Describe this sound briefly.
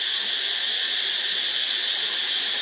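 Steady chorus of insects: an unbroken, high-pitched drone that holds the same level throughout.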